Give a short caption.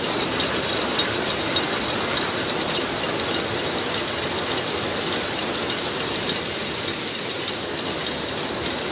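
Steady factory machinery noise: a dense, even mechanical clatter and hum with a faint high steady tone running through it.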